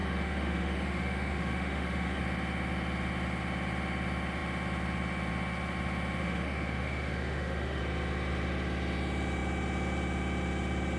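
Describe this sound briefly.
Volvo MW500 cold planer's diesel engine running steadily.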